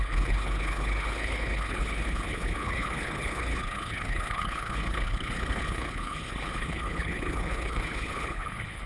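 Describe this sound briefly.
Racing kart engine heard onboard at race speed.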